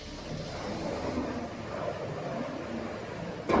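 Automatic door of a DCM32P-S vertical diamond-cut wheel repair machine closing at the press of a button: a steady rushing noise, then a loud thump near the end.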